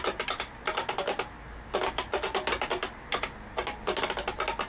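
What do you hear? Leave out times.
Typing on an IBM 5251 beam spring keyboard.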